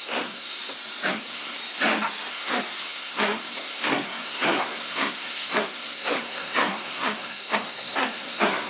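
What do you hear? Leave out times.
BR Standard Class 9F steam locomotive 'Black Prince' pulling away.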